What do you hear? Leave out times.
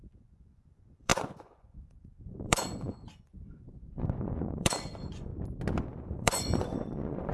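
9mm Glock 19 pistol fired slowly at AR500 steel plates.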